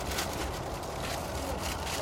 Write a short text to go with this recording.
urban gardening area on the former Tempelhof airfield. microphone in a wooden box, squeaking door, (PCM D50)